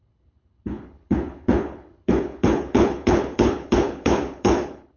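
Hammer driving a nail into a wooden side rail: eleven sharp strikes, three and then, after a short pause, a steady run of eight at about three a second.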